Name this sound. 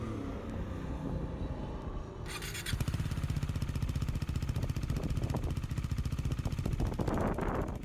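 motorcycle engine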